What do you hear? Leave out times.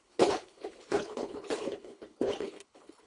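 Floor being wiped with a towel amid household handling.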